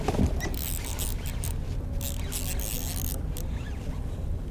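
Close handling noise from gloved hands working with a fishing catch or lure: a couple of dull knocks at the start, then scratchy rustling and small clicks that fade after about three and a half seconds.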